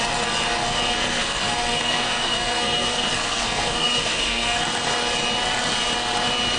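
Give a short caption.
Electric hand mixer running at one steady speed, its beaters churning drained crushed pineapple in a bowl, with a constant motor whine.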